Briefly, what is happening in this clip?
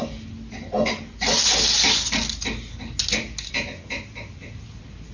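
Sugar sprinkles scattered by hand from a small plastic cup onto a gelatin dessert and its plate.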